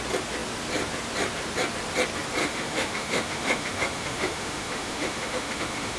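Scissors cutting through cloth in a run of short, faint snips, about three a second, with one sharper click near the end.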